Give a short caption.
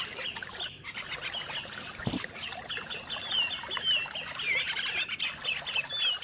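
Cucak jenggot (grey-cheeked bulbul) calling without a break, in fast runs of short, repeated chattering notes.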